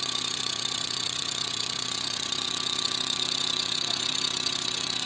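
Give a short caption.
An engine running steadily, with a high steady whine over its hum.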